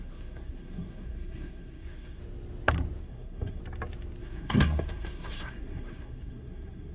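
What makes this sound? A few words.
room tone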